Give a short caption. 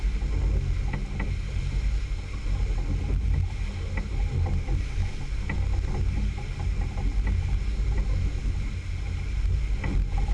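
Single outboard motor running steadily with the boat under way, its hull rushing through choppy water: a loud, even, low rumble throughout.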